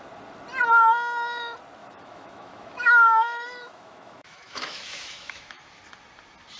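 A cat meowing twice, two long, even-pitched meows of about a second each, a couple of seconds apart. Near the end comes a short burst of noise with a few faint clicks.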